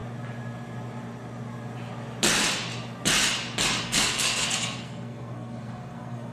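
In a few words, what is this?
barbell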